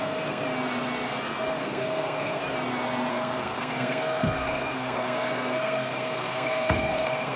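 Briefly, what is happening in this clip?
Upright bagless vacuum cleaner running on carpet, its motor giving a steady whine over a rushing hiss of air.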